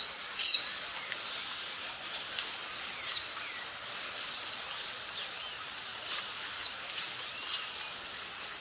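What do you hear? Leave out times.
Many birds chirping and calling, a steady stream of short, high chirps that fall quickly in pitch, some in quick series, over a faint steady hiss.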